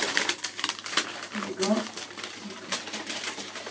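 Thin packaging from a hair-dye kit crinkling and rustling as it is handled, a quick run of small irregular crackles.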